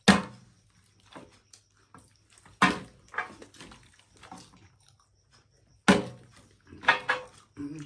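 Small, partly filled plastic Coca-Cola bottle being flipped and landing on a glass tabletop: four loud, sharp knocks about every two to three seconds, with fainter clatter between them.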